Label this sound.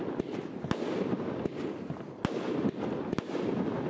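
fireworks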